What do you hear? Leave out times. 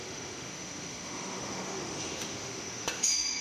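Sharp metallic clanks over the steady hum and noise of factory machinery.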